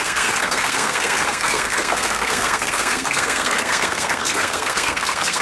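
A seated audience of a few dozen applauding, with steady, dense clapping.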